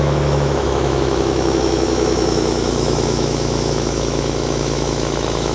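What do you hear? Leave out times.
Diesel engine of a Volvo pulling truck running at full throttle under the heavy load of a weight-transfer sled.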